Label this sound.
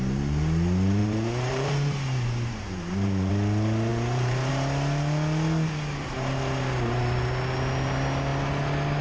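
car engine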